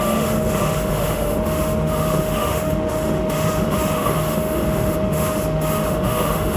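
Coblation wand ablating adenoid tissue: the generator's steady activation tone sounds over a noisy hiss from the wand's suction that pulses unevenly. The tone stops near the end.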